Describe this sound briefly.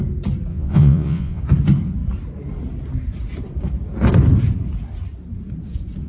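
Bodies landing on tatami mats as aikido partners are thrown and take breakfalls: a series of irregular heavy thuds.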